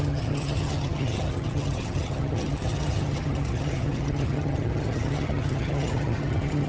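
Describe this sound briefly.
Steady low motor rumble under a wash of outdoor noise.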